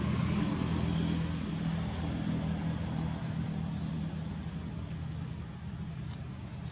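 A motor vehicle's engine running with a steady low hum that slowly fades, over a soft hiss.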